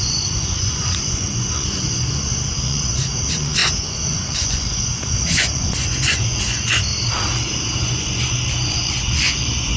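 Steady chorus of crickets, with a few single sharp clicks here and there.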